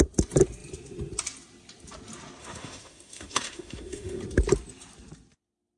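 Handling noise from a phone being carried against clothing: the microphone rubs and knocks on fabric, giving irregular thumps and clicks over a rustle. It cuts off suddenly about five seconds in.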